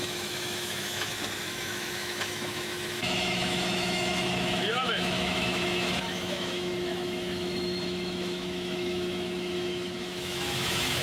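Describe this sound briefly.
Steady hum and whir of industrial bakery production-line machinery: conveyor belts carrying dough balls and the equipment around them.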